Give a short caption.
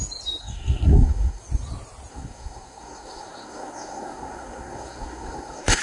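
Wind buffeting the microphone with birds chirping.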